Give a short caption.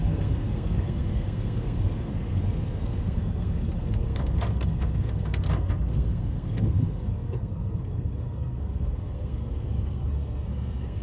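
Toyota Camry driving on a wet road: a steady low rumble of road and engine noise with an even hiss of tyres on the wet surface.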